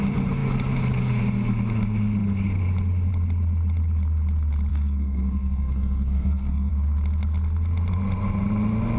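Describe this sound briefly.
Motorcycle engine running on the move, with a steady rush of wind noise.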